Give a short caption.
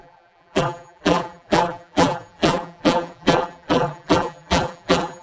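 Small hammer tapping on a bolt head to drive an oil pump into an aluminium gear housing.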